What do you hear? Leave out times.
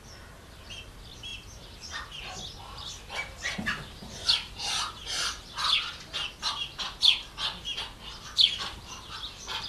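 Small birds chirping, many short high chirps overlapping.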